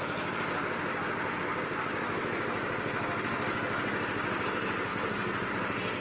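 KD 500 WG mini rice mill (huller) running steadily under a load of paddy, with a fast, even mechanical pulse beneath a dense grinding noise.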